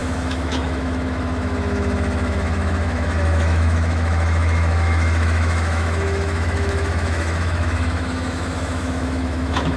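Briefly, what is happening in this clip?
Hitachi EX100-1 wheeled excavator's diesel engine running steadily under working load while the arm digs and dumps soil, with a higher whine that comes and goes.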